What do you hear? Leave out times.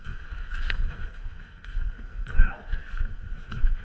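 Skate skis and poles working on groomed snow.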